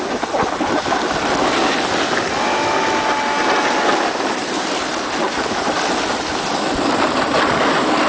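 Steady rush of wind buffeting the microphone, mixed with the hiss and scrape of sliding fast over packed snow on a ski run.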